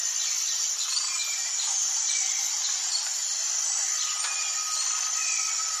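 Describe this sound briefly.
Outdoor nature ambience: a steady high-pitched insect drone.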